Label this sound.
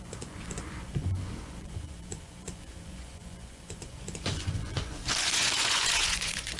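card pack wrapper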